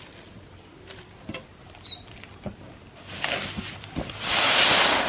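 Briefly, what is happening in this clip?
Salt pouring out of a sack onto a plastic tarp.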